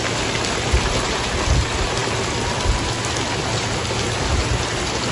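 Heavy rain falling steadily, a dense, even hiss, with a few short low thumps.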